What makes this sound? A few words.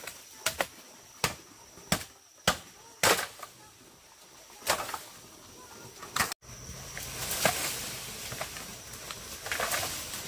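knocks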